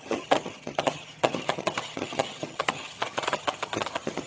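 Fireworks going off in a rapid, irregular string of bangs and crackles, several a second.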